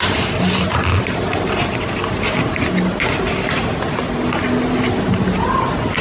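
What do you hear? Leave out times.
A sheet of A4 paper being folded and creased by hand: irregular rustling with sharp crackles as fingers press and slide along the folds.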